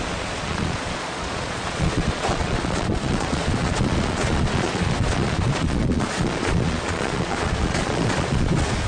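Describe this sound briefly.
Steady rushing of a small mountain waterfall.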